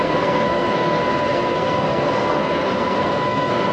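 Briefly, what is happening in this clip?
Steady aircraft engine noise with a constant high whine.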